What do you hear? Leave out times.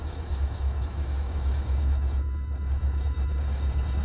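Union Pacific EMD SD70ACe diesel locomotive approaching with a low engine rumble that grows louder.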